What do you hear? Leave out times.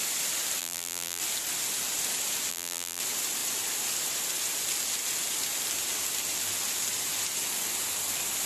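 Heavy rain pouring down in a dense, steady hiss.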